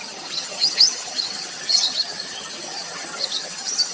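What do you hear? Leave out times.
Wild birds calling.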